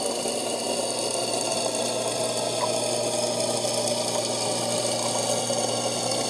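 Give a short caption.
Boat motor heard underwater, a steady drone whose tones slowly fall in pitch, over a constant low hum, with a few faint clicks.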